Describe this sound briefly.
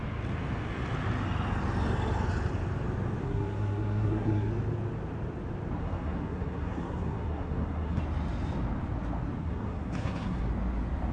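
Road traffic.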